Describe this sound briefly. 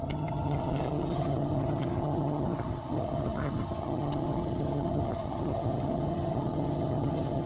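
Kubota U35-4 mini excavator's diesel engine running under hydraulic load, its note rising and falling as the boom and thumb work to grip a heavy log.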